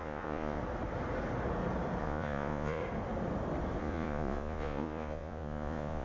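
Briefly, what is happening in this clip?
Skateboard wheels rolling over rough concrete, a continuous rumble broken by sharp clacks of the board.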